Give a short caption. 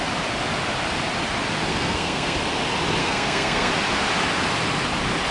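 Fast mountain river running white over rocks: a steady rush of water.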